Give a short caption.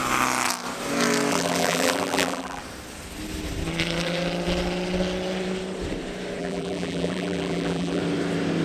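Porsche Cayman GT4 flat-six engines running hard on track as the cars drive by. The pitch climbs and drops again and again through the gear changes.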